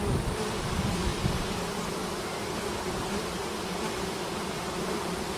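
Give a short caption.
Honey bees buzzing steadily around a newly installed hive, the hum of many bees at once.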